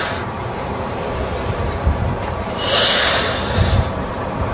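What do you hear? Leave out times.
A person blowing up a balloon by mouth.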